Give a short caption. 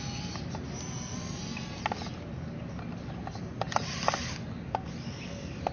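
Small electric motors and plastic gears of an RC Komatsu PC1250 toy excavator whirring and clicking as it works and drives on its tracks. The whirring comes in stretches, with scattered sharp clicks throughout.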